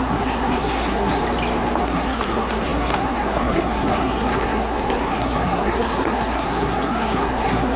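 Steady aquarium water trickle and drip with a low steady hum, broken by three short sharp clicks.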